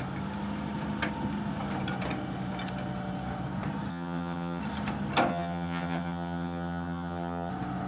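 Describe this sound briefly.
Hitachi EX200 long-reach excavator's diesel engine running steadily under hydraulic load, rising and falling slightly as the arm works.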